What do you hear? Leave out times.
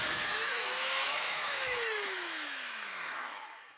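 Electric angle grinder running against a metal tube held in a vise, its whine dipping in pitch under load and recovering.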